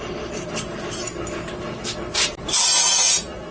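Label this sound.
air blow gun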